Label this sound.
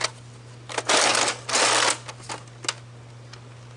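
toy blaster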